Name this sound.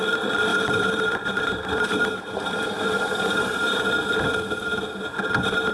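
machine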